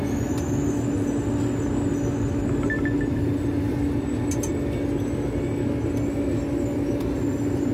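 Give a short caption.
Cabin noise of a medium-capacity steel-wheel-on-steel-rail metro train running: a steady hum.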